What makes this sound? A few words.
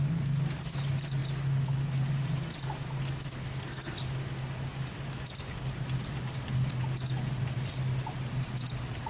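wagtail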